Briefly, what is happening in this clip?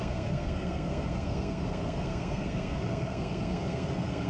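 Steady rumble of a car driving on a snow-covered street, heard from inside the cabin: engine and tyre noise.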